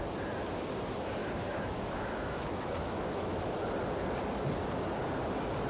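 Steady rushing wind noise, even and unbroken, with no distinct events.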